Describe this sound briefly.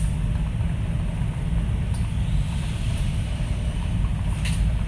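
Steady low rumble of background noise, with three short sharp clicks.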